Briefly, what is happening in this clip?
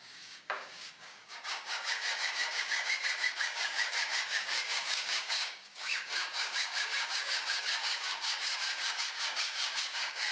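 Hand sanding with a sanding block on a hardwood trailing edge.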